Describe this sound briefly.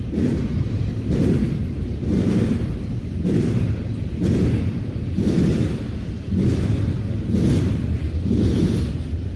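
Intermodal freight train cars rolling past close by.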